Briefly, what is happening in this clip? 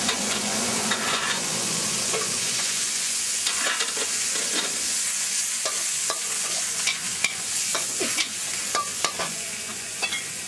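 Stir-frying in a wok: a steady sizzle of food frying in hot oil, broken by frequent short clinks and scrapes of a utensil against the pan.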